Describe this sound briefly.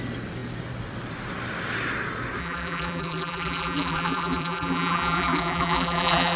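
An airliner flying overhead.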